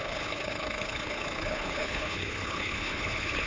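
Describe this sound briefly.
Go-kart engine heard from the driver's helmet, running hard with its pitch rising and falling as the kart goes round the track, over a steady rushing noise.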